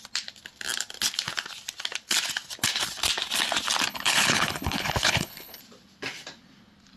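Trading-card booster pack wrapper being torn open and crinkled: a run of ripping and crackling that is loudest about four seconds in and stops about five seconds in.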